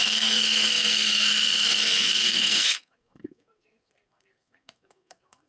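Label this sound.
cordless drill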